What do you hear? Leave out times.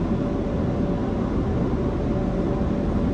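Conveyor car wash tunnel equipment running steadily: an even rushing noise with a faint steady hum.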